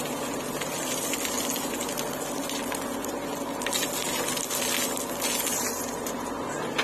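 JCB 3DX backhoe loader's diesel engine running steadily under load as the backhoe arm scoops soil from the pit and swings it up over a tractor trolley, with scattered light clicks and rattles.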